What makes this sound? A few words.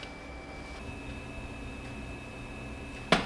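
handling noise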